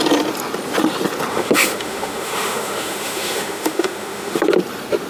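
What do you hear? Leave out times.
Scattered clicks and knocks from working a caulking gun and handling it against a wooden dog house, with some rustling, as a bead of caulk is run along the inside corner between wall and floor.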